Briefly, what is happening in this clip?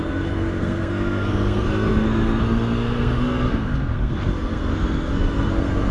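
KTM 350 EXC-F single-cylinder four-stroke trail bike engine running steadily along the lane.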